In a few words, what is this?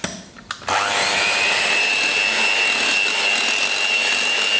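hand mixer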